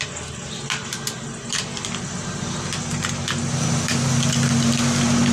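Small scattered clicks and clacks of an airsoft Glock 35 pistol being handled as its slide is fitted back onto the frame. A low steady hum builds up from about halfway through and becomes the loudest sound.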